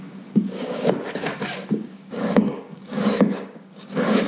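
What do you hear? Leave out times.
Chef's knife slicing raw moose meat on a plastic cutting board: a series of sawing strokes.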